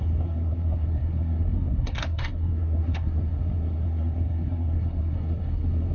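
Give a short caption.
Bobcat mini excavator's diesel engine running steadily, heard from inside the operator's cab while the machine moves an old motor home.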